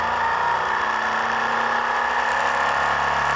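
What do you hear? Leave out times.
Motorcycle engine running under a rush of wind, picked up by a camera mounted on the bike.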